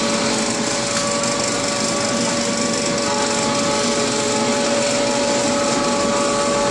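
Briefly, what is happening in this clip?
Drinking-straw extrusion machine running: a loud, steady mechanical noise with a constant whine from its electric motor and drive.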